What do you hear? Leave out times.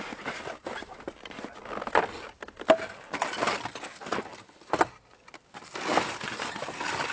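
Scrap lumber and firewood being handled.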